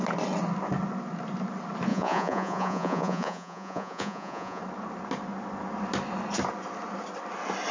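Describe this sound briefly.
Scattered sharp clicks and taps of hard plastic as the flaps and buttons of a Fisher-Price toy playhouse are handled, over a low steady hum.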